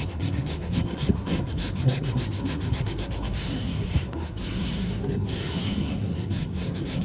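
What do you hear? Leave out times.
Hand sanding with 200-grit sandpaper on the plastic hull of a Bonafide SS127 kayak at the keel: quiet, rapid short scratchy strokes, roughing up the slick surface so a keel protector will stick.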